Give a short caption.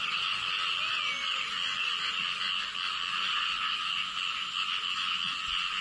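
A dense chorus of frogs calling without a break after a night of rain in the rice fields, a high massed trill that runs on steadily.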